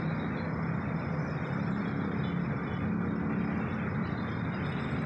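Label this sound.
wind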